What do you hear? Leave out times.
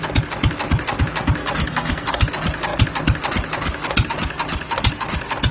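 Fairbanks-Morse Z 1 1/2 hp single-cylinder hit-and-miss stationary engine running on its first run after restoration, with a rapid, regular mechanical clatter over a steady low hum.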